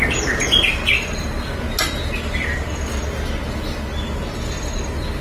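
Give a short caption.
Small birds chirping in the background over a steady low hum.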